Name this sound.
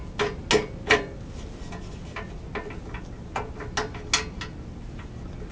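clicking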